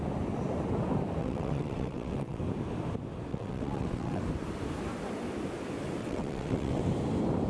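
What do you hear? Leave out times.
Ocean surf breaking and washing up a sandy beach, a steady rushing roar, with wind buffeting the microphone.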